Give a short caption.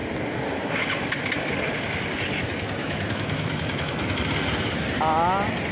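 Bajaj DTS-i single-cylinder motorcycle engine idling steadily, a fast even run of firing pulses.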